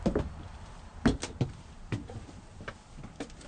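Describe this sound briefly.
Footsteps climbing metal boarding stairs and stepping into an aircraft doorway: about a dozen irregular clunks and knocks.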